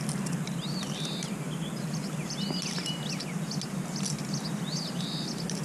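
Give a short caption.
Small birds chirping in short, repeated calls over steady outdoor background noise, with a few sharp clicks from fishing pliers working a hook out of a smallmouth bass's mouth.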